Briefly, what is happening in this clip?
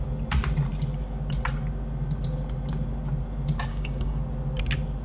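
Computer keyboard keys and mouse buttons clicking in irregular taps, about a dozen in all.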